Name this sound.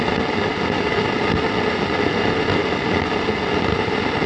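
crackling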